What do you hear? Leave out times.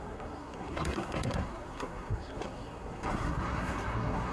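Small ride-on vehicle rolling along a road, with a steady rumble and a thin motor-like whine.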